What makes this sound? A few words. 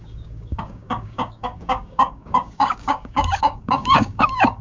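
chicken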